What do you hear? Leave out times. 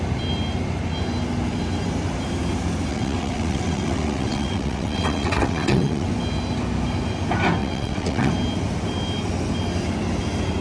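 Diesel engines of excavators and dump trucks running steadily.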